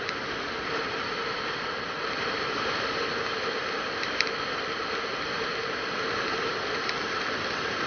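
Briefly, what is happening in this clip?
Steady engine drone under a rush of wind and road noise, recorded from a moving vehicle.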